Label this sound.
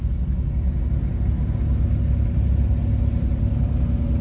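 car engine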